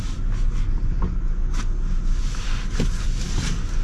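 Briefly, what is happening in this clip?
Keys jangling and small clicks and knocks.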